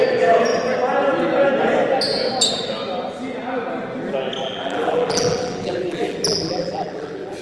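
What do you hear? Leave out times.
Basketball game sounds echoing in a gym: the ball bouncing on the court, short high sneaker squeaks, and players' voices.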